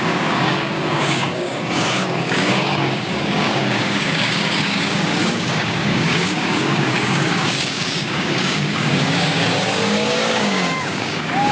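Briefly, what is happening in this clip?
A pack of junk race cars' engines running hard on a dirt track, several at once, their pitch rising and falling as they rev and back off.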